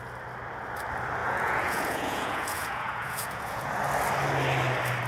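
Road traffic: cars passing on the street, their noise swelling twice, about one and a half seconds in and again about four and a half seconds in, over a steady low hum.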